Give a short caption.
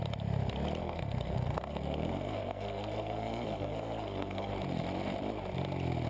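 Supermoto motorcycle engine heard from a camera mounted on the bike, revving up through the gears and dropping back again and again as the rider accelerates and brakes through the corners.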